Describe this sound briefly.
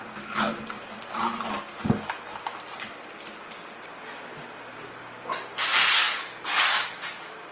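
Green painter's masking tape being pulled off the roll and wrapped around a cast-iron stove door's spring handle.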